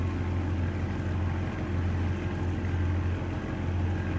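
Boat engine running steadily under way while towing a loaded barge, a constant low drone with rushing noise over it.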